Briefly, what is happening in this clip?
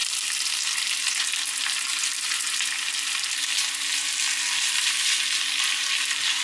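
Egg frying in a hot pan.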